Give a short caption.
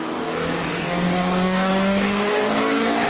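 Racing car's engine heard from inside its stripped cockpit at full race pace, the revs climbing through the gears and dropping sharply at each shift and lift for the corners. Road and wind noise run underneath.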